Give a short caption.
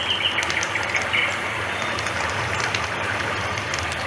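A steady rushing noise.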